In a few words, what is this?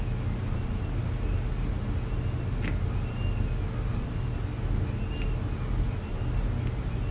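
machine hum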